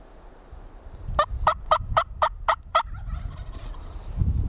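Turkey yelping: a run of seven or eight short, evenly spaced yelps at about four a second, starting a little over a second in, then a second run beginning at the very end. A low rumble of wind or handling lies under it.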